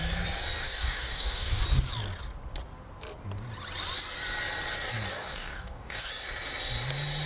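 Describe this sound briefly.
Brushless Kyosho Blizzard SR RC tracked snowcat driving: the tracks and drivetrain clatter while the motor's pitch rises in short, repeated bursts of throttle.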